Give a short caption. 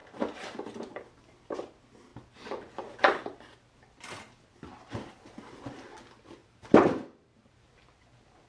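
Cardboard box being opened and handled.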